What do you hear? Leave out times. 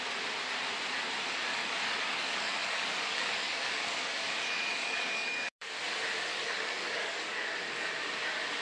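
O gauge model trains running on the layout: a steady, loud rushing rumble of the locomotives and cars rolling on three-rail track.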